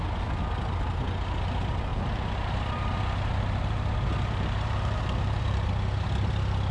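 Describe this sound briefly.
Vintage steel-wheeled tractor engine running steadily with a deep, even hum.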